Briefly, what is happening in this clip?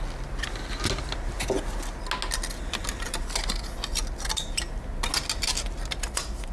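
Scattered light clicks, taps and rattles of a modem's metal chassis and plastic frame being handled and turned over.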